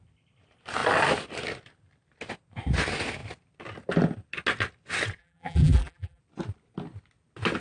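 Hands handling tools and their packaging: a hard plastic tool case being closed and moved, and blister-packed tools picked up and set down, heard as a run of short rustles, clicks and knocks, with two dull thumps about three and six seconds in.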